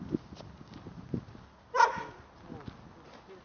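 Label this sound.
dog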